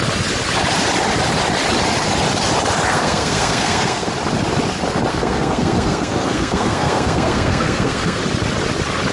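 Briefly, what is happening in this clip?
Ocean surf breaking and washing up a sandy beach, with wind buffeting the microphone in a low rumble.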